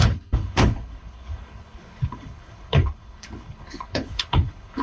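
A cordless power tool with a socket runs on a rear-seat bolt and stops just after the start. It is followed by a series of short plastic knocks and clunks as the seat trim panel and carpet are pulled loose.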